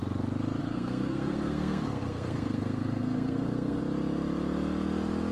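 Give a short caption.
1994 Honda XR650L's air-cooled single-cylinder four-stroke engine under way, climbing in pitch as it pulls through the gears and dropping back at each shift, several times over.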